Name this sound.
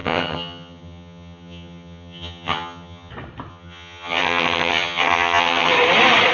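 electric drill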